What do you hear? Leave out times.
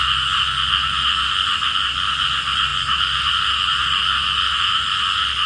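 Dense, steady chorus of many frogs calling, with a faint low rumble underneath.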